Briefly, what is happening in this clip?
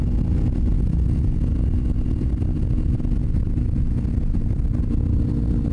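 Kawasaki Ninja 250's parallel-twin engine running at a steady cruise while riding, its pitch almost constant, under a heavy low wind rumble on the microphone.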